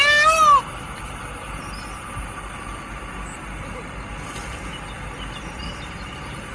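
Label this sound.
peacock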